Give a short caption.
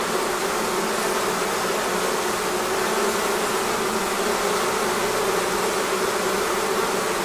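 A swarm of honey bees humming steadily as many bees fly around the hive.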